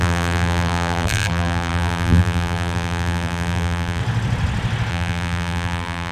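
Kawasaki Mule 3010 utility vehicle's engine idling steadily. A brief high-pitched tone sounds about a second in, and a short low thump follows a second later. The engine note fades near the end.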